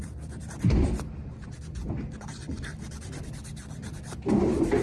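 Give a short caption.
Nail file rubbing back and forth across a fingernail in faint, quick scratching strokes, filing the natural nail down.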